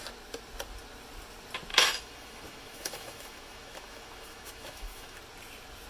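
A few light clicks and taps of small hard objects being handled, with one sharper clack about two seconds in.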